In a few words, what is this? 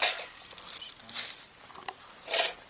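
plastic bag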